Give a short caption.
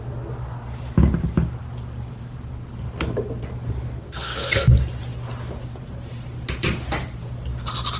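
A few knocks and rustles as a toothpaste tube is taken out of its cardboard box.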